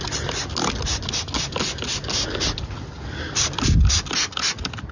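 Trigger spray bottle squeezed rapidly, a short hissing spritz about four times a second, with one dull thump about four seconds in.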